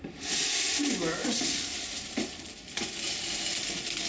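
Airsoft PKM's plastic box magazine scraping and rubbing against the gun's underside as it is worked into its mount, with two sharp clicks partway through.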